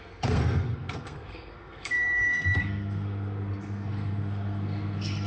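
Microwave oven door shut with a knock, a single beep as the oven is set, then the oven starts and runs with a steady low hum.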